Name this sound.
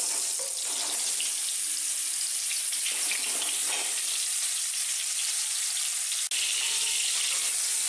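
frying potatoes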